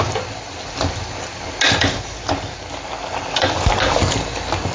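A spoon scraping and knocking against an aluminium pot while chunks of seasoned raw meat and onions are stirred and turned over, in scattered, irregular knocks.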